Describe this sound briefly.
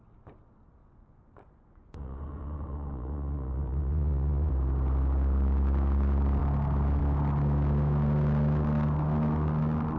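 BMX tyres rolling on concrete close to the microphone.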